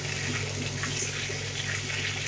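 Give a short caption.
Diced pumpkin frying in hot mustard oil in an aluminium kadai.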